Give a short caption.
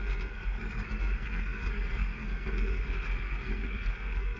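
Single-engine light aircraft's piston engine and propeller running steadily at low power while the plane taxis on grass.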